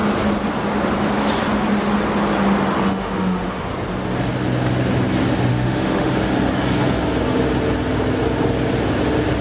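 Steady train running noise with a low motor hum as the S-Bahn finishes passing, then, about three and a half seconds in, a steady city traffic din with a low engine drone.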